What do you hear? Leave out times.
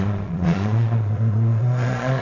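Mazda Miata's four-cylinder engine revving hard under load as the plow-fitted car pushes into deep snow.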